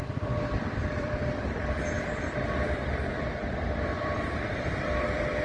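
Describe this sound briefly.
Jet airliner engines.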